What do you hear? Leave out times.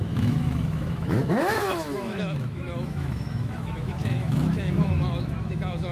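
Crowd voices over the steady low rumble of vehicles moving slowly through a street crowd.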